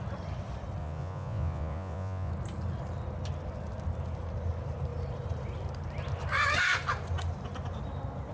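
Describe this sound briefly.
Backyard chicken flock clucking.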